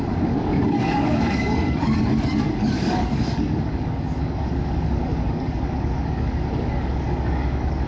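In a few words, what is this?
diesel locomotive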